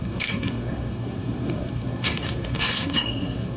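Steel and friction clutch plates and the direct clutch drum of an automatic transmission clinking against each other as the plate pack is lifted out of the drum by hand: one clink about half a second in, then a few more near the end, the last ringing briefly.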